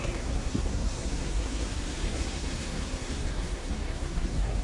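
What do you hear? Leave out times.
Outdoor morning ambience: small birds giving short scattered chirps over a steady low rumble and hiss.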